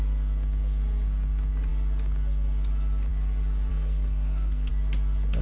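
Steady electrical mains hum, with a few faint clicks near the end.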